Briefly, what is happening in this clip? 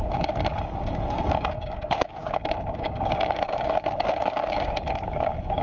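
Downhill mountain bike setting off and rolling fast down a dirt and stone trail: knobby tyres rumbling over the ground, the bike rattling constantly, and a steady loud buzz.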